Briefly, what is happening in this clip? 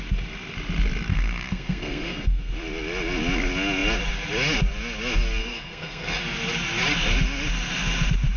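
2017 KTM 250 SX two-stroke motocross bike's engine, heard from the bike's onboard camera, revving hard and dropping back again and again as it is ridden flat out around the track.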